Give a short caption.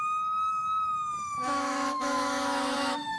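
Fire engine responding with its siren wailing in slow rises and falls and one quick yelp, growing louder as it approaches.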